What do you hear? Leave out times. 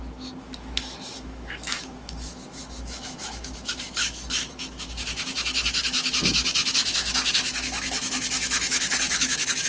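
Colored pencil scratching across the paper of a sketch cover in quick back-and-forth shading strokes.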